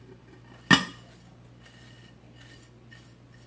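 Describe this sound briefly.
Ceramic dishes clinking.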